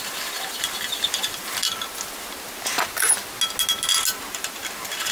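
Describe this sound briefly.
Screwdriver turning slotted steel head studs down into an engine block: irregular metallic clicks and ticks of the blade in the stud slots, with several short spells of scraping and rattling. The studs are being run down by hand until they bottom out, before torquing.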